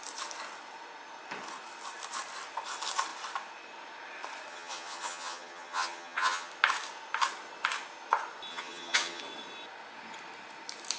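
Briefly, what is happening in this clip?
Kitchen knife chopping onion on a cutting board.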